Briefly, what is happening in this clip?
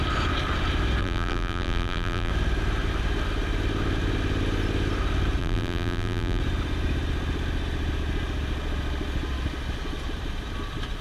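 Vehicle driving along a highway.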